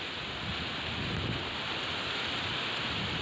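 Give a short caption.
Strong gusting wind rushing through palm fronds, with irregular low rumbles of gusts buffeting the phone's microphone.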